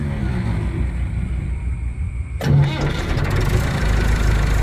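Massey Ferguson MF 188 tractor's four-cylinder diesel engine being started: it catches suddenly and loudly about two and a half seconds in, then settles to steady running at idle.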